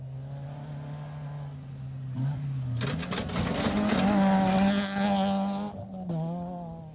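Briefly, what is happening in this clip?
Rally car engines at full throttle on a gravel stage, the pitch climbing and dropping over and over with gear changes and lifts for corners. The sound swells loud several times as cars come near and pass.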